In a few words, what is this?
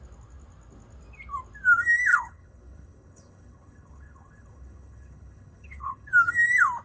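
oriole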